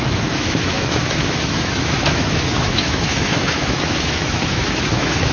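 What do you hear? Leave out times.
Heavy hailstorm with rain: a dense, steady rush of rain, with scattered sharp ticks from hailstones striking the ground and nearby surfaces.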